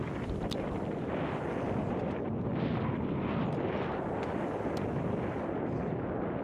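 Wind buffeting a helmet-mounted camera's microphone and tyres rumbling as a mountain bike rolls fast along a dirt trail, a steady rush of noise. A few sharp clicks break through it, about one a second.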